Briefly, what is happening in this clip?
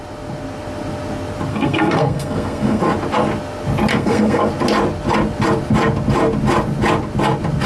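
Metal clicking and scraping from the union nut of a toilet tank's water-supply pipe being threaded onto the ball tap's inlet and tightened with a wrench, as the pipe is refitted over a new packing.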